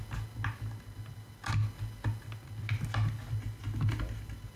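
Scattered light clicks and taps of hands handling the plastic body of a Hubsan Zino Pro drone around its gimbal guard, over a faint steady low hum.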